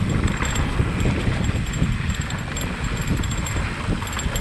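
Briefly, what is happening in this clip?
Wind buffeting the microphone over the clatter and rattle of a mountain bike riding down a rough, rocky trail.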